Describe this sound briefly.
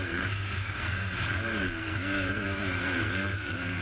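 Yamaha YZ250 two-stroke motocross engine revving hard and backing off again and again as it is ridden around the track.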